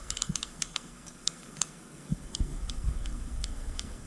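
Small metallic clicks from the thumb safety and other moving parts of a stripped 1911 pistol frame being worked back and forth by hand to spread fresh gun oil through the action. The clicks come irregularly, several a second, thinning out briefly in the middle.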